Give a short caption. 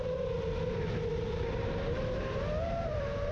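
FPV quadcopter's electric motors whining.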